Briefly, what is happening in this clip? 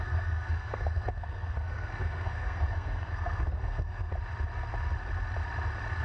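Motorcycle engine running steadily at road speed as a continuous low drone, heard from on the bike with road and wind noise.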